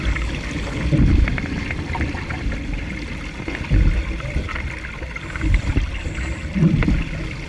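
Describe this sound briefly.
Water rushing and splashing along the hull of a Laser sailing dinghy moving fast through chop.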